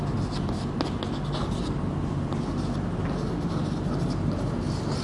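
Chalk writing on a blackboard: light scratching strokes and taps of the chalk tip as words are written, over a steady low background hum.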